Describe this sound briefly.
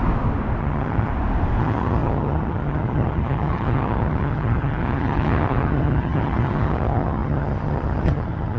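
Road traffic.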